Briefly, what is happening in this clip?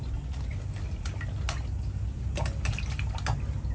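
Spring onions and coriander being rinsed by hand in a small pot of water: light splashes and drips, scattered and irregular.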